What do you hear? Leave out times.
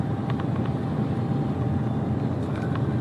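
Truck driving along steadily.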